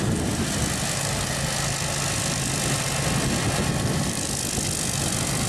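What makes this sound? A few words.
ride-on mower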